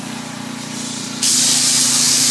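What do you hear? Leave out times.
Pressure washer spraying: a loud steady hiss of the water jet over the steady hum of the machine's motor.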